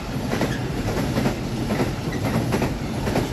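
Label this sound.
freight train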